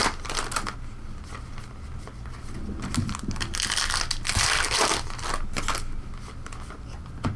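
Foil trading-card pack being torn open by hand, its wrapper crackling and crinkling. The sound comes in spells: one right at the start and another around the middle, with quieter handling between.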